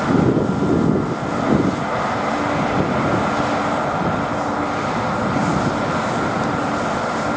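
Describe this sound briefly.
New Holland CR10.90 twin-rotor combine harvester running under load while harvesting barley.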